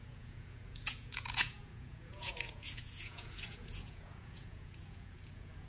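Hands handling a small plastic USB wall charger: a quick cluster of sharp plastic clicks and rustles about one and a half seconds in, then lighter clicks and taps over the next couple of seconds.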